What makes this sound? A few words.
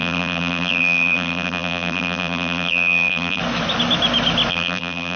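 bird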